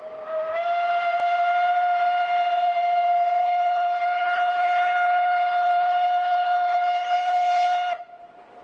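Narrow-gauge steam locomotive whistle sounding one long blast, rising slightly in pitch as it opens fully, then cutting off sharply about eight seconds in.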